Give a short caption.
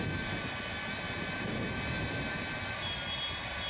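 Hougen HMD150 magnetic drill's motor running under load as its cutter bores through steel plate: a steady whine with several high tones.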